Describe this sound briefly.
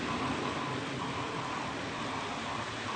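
N-gauge model trains rolling on the layout's track.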